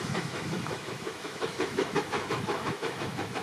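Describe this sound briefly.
Steam locomotive pulling away into the distance, with quick, regular exhaust chuffs over a steady hiss.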